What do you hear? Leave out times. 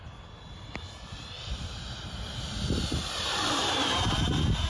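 The twin electric ducted fans of a Freewing Me 262 RC jet whine as the model makes a pass.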